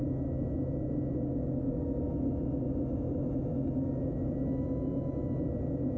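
Steady drone of a KT-1B Woongbi's turboprop engine and propeller in flight: a constant low hum with a few faint, steady higher tones, unchanging throughout.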